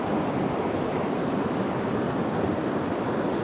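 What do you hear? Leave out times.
Steady rush of flowing creek water.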